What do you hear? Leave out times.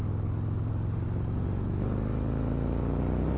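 Harley-Davidson Road Glide's Milwaukee-Eight V-twin running through freshly fitted Vance & Hines slip-on mufflers while riding: a deep, bassy note that is not very loud.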